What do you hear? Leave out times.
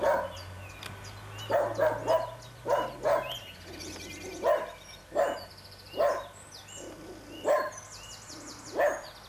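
Birds chirping over a low rumbling background noise.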